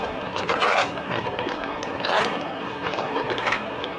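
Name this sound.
wrapping paper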